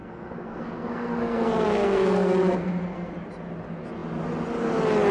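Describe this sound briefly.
TCR touring cars, turbocharged two-litre four-cylinder race cars, passing at speed one after another down the straight.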